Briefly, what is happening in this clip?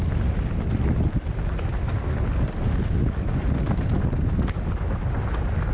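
Wind buffeting the microphone: a loud, steady low rumble that flutters in strength.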